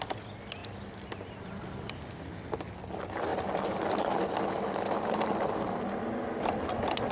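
Fat-tire electric bike ridden over rough ground: rolling tyre noise with scattered clicks and rattles over a steady low hum. The rolling noise grows louder about three seconds in.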